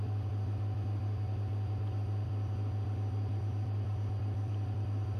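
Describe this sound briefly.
Metcal HCT2-120 hot air rework station running, a steady low hum with a hiss of air from the hot air pencil as it reflows solder paste on surface-mount parts.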